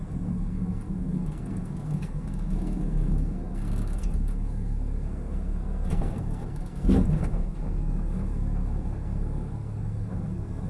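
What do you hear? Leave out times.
Inside a Busan Sky Capsule, a small self-driving rail car on an elevated track, running along: a steady low rumble of the car's vibration.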